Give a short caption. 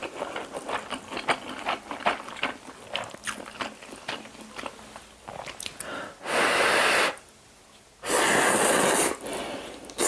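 A person eating instant ramyeon noodles.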